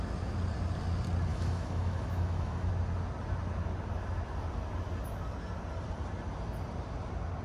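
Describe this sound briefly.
Tri-Rail diesel locomotive rumbling past and fading away as it leaves the station.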